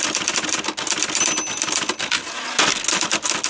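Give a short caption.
Typewriter being typed on.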